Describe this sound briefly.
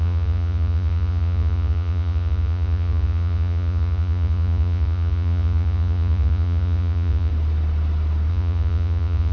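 Cessna 152's four-cylinder Lycoming O-235 engine and propeller running at a constant speed: a loud, unchanging drone with a strong low hum.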